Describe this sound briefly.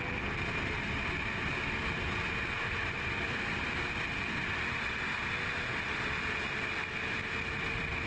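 Sport motorcycle's engine running hard on track.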